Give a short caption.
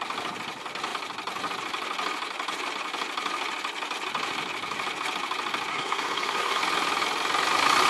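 CHAMP YTO454 tractor's diesel engine running.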